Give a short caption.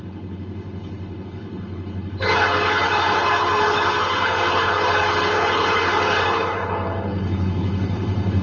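Norfolk Southern EMD SD40-2 diesel locomotive approaching, its 16-cylinder two-stroke engine drone growing louder, sounding its multi-chime air horn in four blasts: long, long, short, long, the standard grade-crossing signal.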